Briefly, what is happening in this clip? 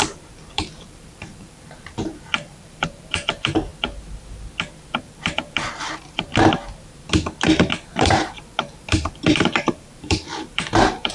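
Compact 60% mechanical keyboard being typed on in irregular bursts of keystrokes with short pauses between them, each keypress a smooth, deep 'thock'.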